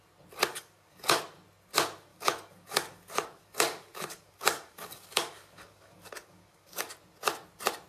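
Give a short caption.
Kitchen knife chopping potato into thin strips on a wooden cutting board.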